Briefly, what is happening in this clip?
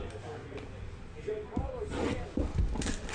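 A cardboard trading-card box being handled: a run of irregular taps, scrapes and knocks as it is picked up and turned over.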